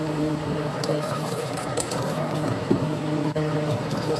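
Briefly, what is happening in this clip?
A steady machine hum with several held tones, overlaid by a few brief clicks and rustles of paper being handled.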